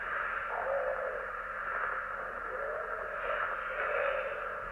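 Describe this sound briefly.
Narrow-band, radio-like recording full of steady static hiss.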